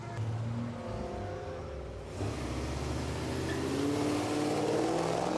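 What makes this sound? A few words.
car engine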